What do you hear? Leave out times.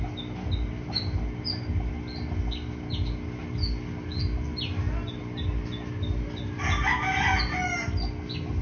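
Outdoor ambience.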